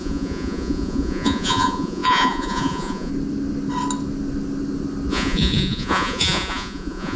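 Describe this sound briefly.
Metal fork clinking and scraping against a nonstick frying pan and a ceramic plate as fried onions are pushed from the pan onto the plate: irregular clusters of short ringing clinks over a steady low hum.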